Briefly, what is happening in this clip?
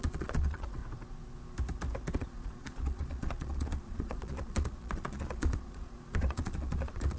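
Typing on a computer keyboard: quick runs of keystrokes, each a sharp click with a low thud, broken by short pauses, over a faint steady hum.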